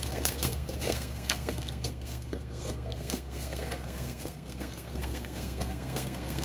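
Scissors snipping and cutting through a taped cardboard parcel, with irregular crackling and crinkling of packing tape and wrapping, over a steady low hum.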